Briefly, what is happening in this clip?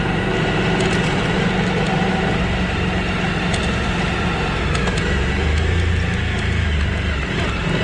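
Adventure motorcycle's V-twin engine running steadily as the bike rides along a dirt road, with a steady rush of road and wind noise over it, heard from the bike's own camera.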